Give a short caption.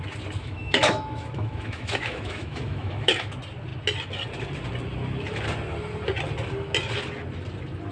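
Metal cooking utensils repeatedly knocking and scraping against a pan while pancit canton noodles are stir-fried, over a steady low hum.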